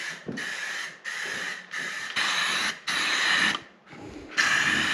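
Aerosol can of clear lacquer, worked with a clip-on trigger handle, spraying in a run of short hissing bursts with a faint whistle in them, the last burst longer.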